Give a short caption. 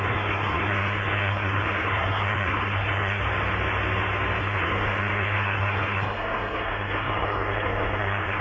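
Steady hiss of an open radio channel with a low hum and a faint, thin steady high tone underneath, and no voices.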